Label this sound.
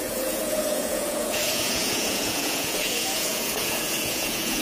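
frying masala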